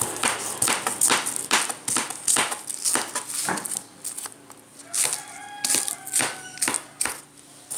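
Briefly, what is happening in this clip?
Knife chopping vegetables on a cutting board.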